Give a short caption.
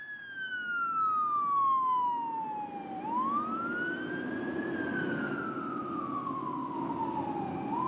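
Fire ladder truck responding.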